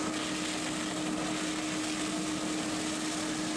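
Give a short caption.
Fire engine's motor and pump running steadily, a constant low hum under an even hiss of water jetting from a fire hose.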